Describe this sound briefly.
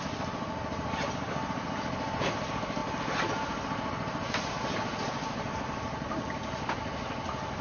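A small engine running steadily, with a few faint clicks over it.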